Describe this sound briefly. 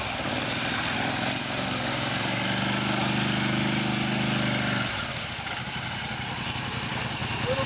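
ATV engine running while its winch pulls a side-by-side out of deep mud.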